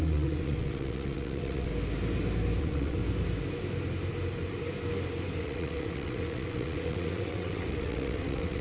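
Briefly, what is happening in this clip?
Inside a LiAZ-6213.65 articulated city bus under way.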